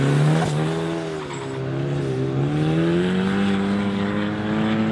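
Turbocharged 1.8-litre Mazda BP four-cylinder in an Exocet track car running hard under load, its pitch dipping about a second in and then climbing steadily as it accelerates.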